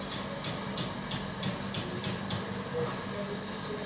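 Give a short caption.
Steady background hum.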